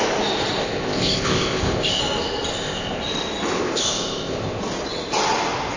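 Squash rally in an enclosed court: the ball cracks off rackets and walls in a series of sharp, echoing hits, with short high squeaks of shoes on the wooden floor between them.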